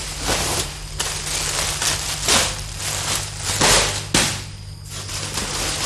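Plastic wrapping and foil balloons crinkling and rustling as packs are handled, with a few sharp crackles, the loudest about three and a half seconds in, over a steady low hum.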